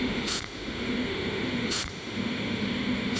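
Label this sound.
cold welder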